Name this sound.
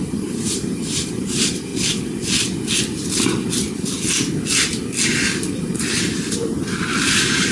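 safety razor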